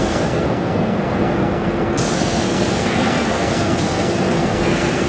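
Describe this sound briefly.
Steady, loud machinery noise of a steel fabrication hall, a continuous rumble with a faint constant hum.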